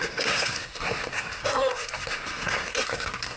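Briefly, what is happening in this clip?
Dalmatian puppies playing with an empty plastic water bottle on a wooden floor: the bottle crackles and clatters in uneven bouts as they bite and shove it, mixed with their claws clicking on the boards.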